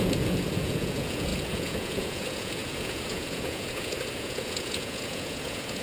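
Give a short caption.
Steady downpour of rain and hail.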